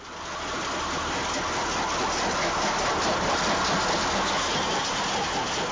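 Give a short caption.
Stone-crushing plant running.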